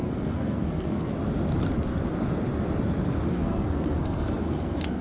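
Steady rush of wind on the microphone over sea water lapping around floating fishermen, with a few faint ticks.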